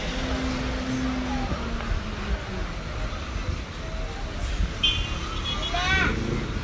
Cl., Bello, Antioquia, Colombia - Ambiente Autopista
Información Geoespacial
(latitud: 6.333717, longitud: -75.558393)
Autopista, Bello. Antioquia
Descripción
Sonido Tónico: Carros pasando
Señal Sonora: Motor arrancando
Micrófono dinámico (celular)
Altura: 1 metro
Duración: 3:01
Luis Miguel Henao
Daniel Zuluaga
28 October 2021